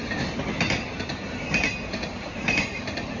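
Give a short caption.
Double-stack intermodal freight cars rolling past at steady speed: a continuous rumble with a rhythmic clickety-clack of wheels passing over the track.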